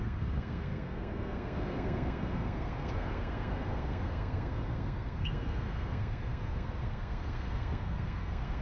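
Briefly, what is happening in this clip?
Steady road and traffic noise of a car driving on city streets: low rumble of tyres and engine with a noisy hiss over it. Faint engine tones rise and fall a few times.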